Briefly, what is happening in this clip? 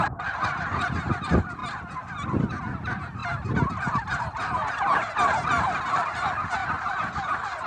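A large flock of white domestic turkeys gobbling and calling all at once in a continuous chatter.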